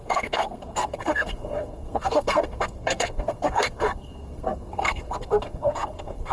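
A flock of Cornish Cross broiler chickens pecking feed from a metal trough feeder: a rapid, irregular patter of short beak taps.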